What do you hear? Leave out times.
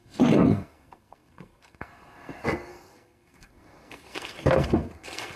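Four dull thumps and rustles of handling in a small room.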